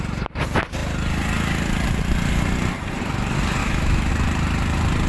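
Motorcycle engine running steadily while riding, with a steady rush of wind noise. The sound drops out briefly twice about half a second in.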